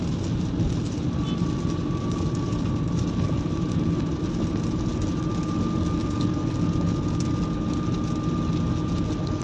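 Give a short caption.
Steady road noise inside a moving car on a wet highway: tyres hissing on the wet surface over a low engine and road rumble, with a faint steady whine.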